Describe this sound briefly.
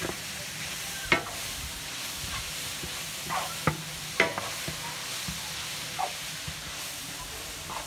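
Spatula scraping and knocking against a large aluminium kadai while shredded cabbage, carrot and beans are stir-fried, one stroke ringing briefly.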